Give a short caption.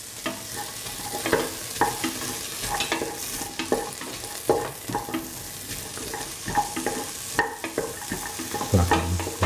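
Chopped carrot, onion, garlic and ginger sizzling in hot oil in a stainless steel pan, with a metal spoon scraping and clinking against the pan as the vegetables are stirred. The hiss of the frying is steady and the spoon clicks come often and irregularly.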